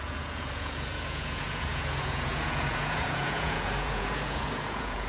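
Road traffic from the street below: a steady rush with a low hum that swells a little midway as a vehicle passes.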